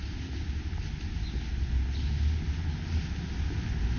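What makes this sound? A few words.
traffic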